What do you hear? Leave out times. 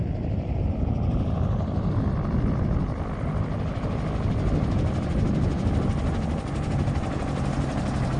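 Skycruiser SC-200 gyrocopter's rotor and pusher propeller engine, growing steadily louder as it comes in low to land and draws close.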